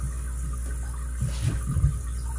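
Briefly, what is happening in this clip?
Lock pick and tensioner working in the keyway of an all-brass Yale 7-pin padlock.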